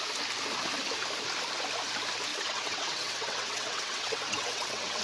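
Shallow stream running over rocks, with a steady rushing of water.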